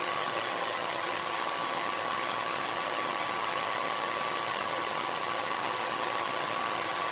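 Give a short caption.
BEcom BE-SRB-250 spiral mixer running, its motors and belt drives giving a steady whine with a few held tones.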